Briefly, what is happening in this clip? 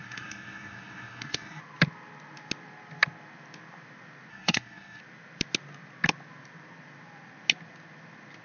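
Computer mouse buttons clicking at an irregular pace, many of the clicks in quick pairs, over a steady low background hum.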